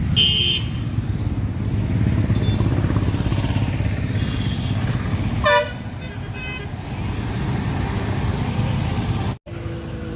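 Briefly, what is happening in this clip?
Road traffic passing: a low engine rumble that swells and fades.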